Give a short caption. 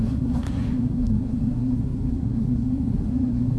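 A steady low electrical hum with a constant pitch.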